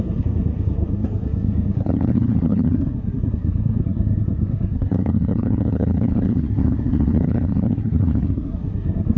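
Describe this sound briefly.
Triumph Scrambler 1200 XC's 1200 cc parallel-twin engine running under way, its note rising and falling several times as the throttle is opened and closed.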